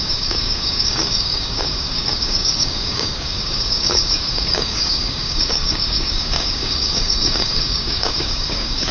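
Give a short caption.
Insects chirping in a steady pulsing high trill.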